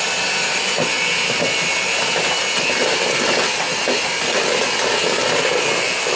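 Electric hand mixer running steadily, its beaters churning thick cake batter, with a few light knocks along the way.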